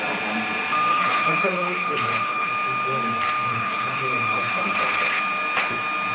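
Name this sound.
machine whine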